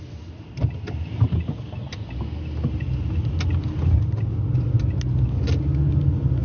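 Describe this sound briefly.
Cabin noise of a car on a rain-wet road: a steady low rumble of engine and tyres.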